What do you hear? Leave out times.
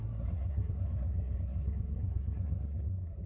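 Engine idling.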